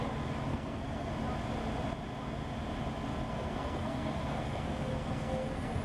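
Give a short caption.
Fire trucks' diesel engines idling, a loud, steady drone with a constant low hum that does not change.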